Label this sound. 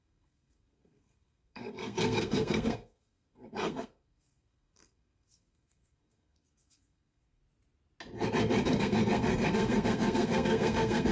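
file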